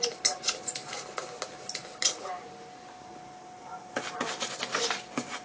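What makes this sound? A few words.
pen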